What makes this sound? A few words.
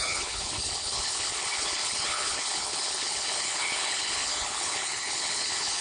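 steam locomotive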